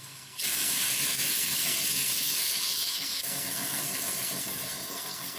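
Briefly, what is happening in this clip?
Ground beef frying in a stainless-steel wok.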